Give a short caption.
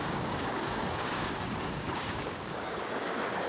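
Sea water rushing and splashing along the hull of a sailing yacht under way, with wind buffeting the microphone.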